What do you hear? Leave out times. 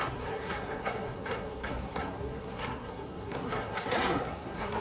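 A Caterpillar excavator's scrap grapple crushing a Mercedes-Benz SLS AMG's body: a string of crunches and bangs of bending sheet metal.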